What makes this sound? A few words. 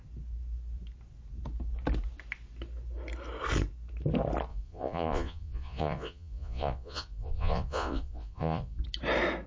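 drinking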